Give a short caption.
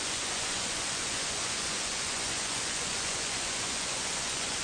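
Steady, even hiss of static that never changes, loudest in the treble, with no other sound in it.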